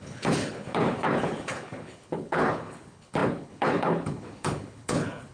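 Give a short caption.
Hammer blows on a plywood wall board, driving in fasteners.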